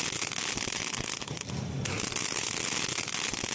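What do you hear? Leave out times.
Ground-fountain firework hissing as it sprays sparks.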